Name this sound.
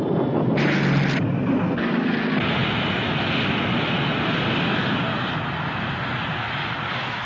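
jet aircraft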